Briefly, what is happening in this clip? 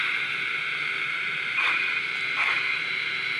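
Soundtraxx Tsunami sound decoder in a Mantua 2-6-6-2T logging locomotive model, playing steam-engine running sounds through its small speaker: a run of uneven exhaust chuffs and hiss. The sound is thin and tinny, with little bass.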